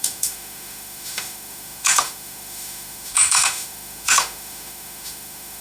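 Computer keyboard keystrokes in a few short clusters of sharp clicks, the loudest run of several keys about three seconds in.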